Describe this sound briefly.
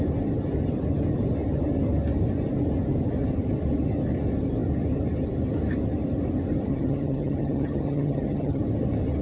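Steady low engine and road rumble heard from inside a car's cabin as it drives slowly.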